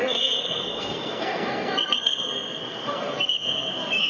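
Wrestling referee's whistle blown in three blasts, the last one held, over the chatter of a sports hall.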